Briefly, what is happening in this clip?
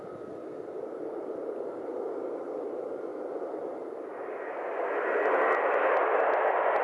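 Airbus A330-300's twin Rolls-Royce Trent 700 engines at take-off thrust, a steady jet roar.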